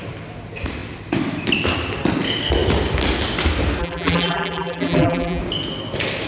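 A lábtoll-labda (footbag net) rally echoing in a gym: several sharp knocks of the shuttlecock being kicked and of feet landing on the floor, mixed with brief high sneaker squeaks on the court.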